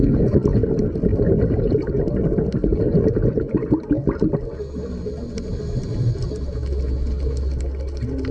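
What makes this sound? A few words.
scuba bubbles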